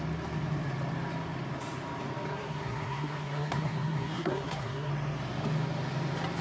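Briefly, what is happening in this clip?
Street-stall ambience: a steady background hum.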